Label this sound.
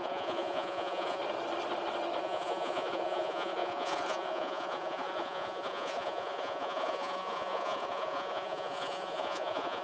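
milling machine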